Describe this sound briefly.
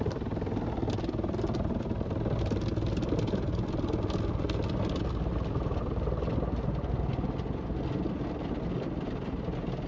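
Automatic car wash heard from inside the car's cabin.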